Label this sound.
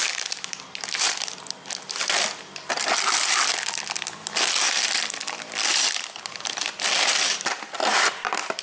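plastic bag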